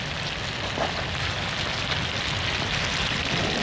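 Venison with tomato, peppers and onion sizzling steadily in a cast-iron skillet over an open wood fire.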